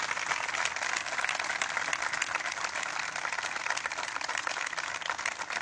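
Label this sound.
crowd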